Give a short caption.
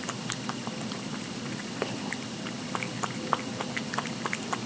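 A cat eating milk-soaked cereal from a bowl.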